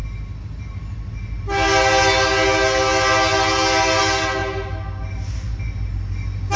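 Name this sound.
train horn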